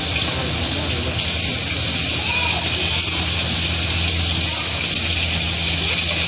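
A steady hiss with a low hum beneath it, and a few faint snicks as green chilies are sliced against a boti blade.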